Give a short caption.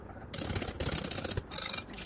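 Wire balloon whisk beating thickening fresh cream by hand in a glass bowl: fast, even strokes of the wires swishing through the cream and ticking against the glass.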